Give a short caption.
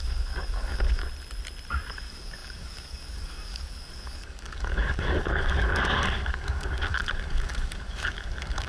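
Snowboard sliding through deep powder snow.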